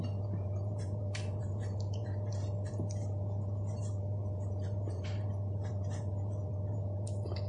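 Close-up eating sounds: crisp pizza crust being chewed, with many short irregular crunching clicks, over a steady low hum.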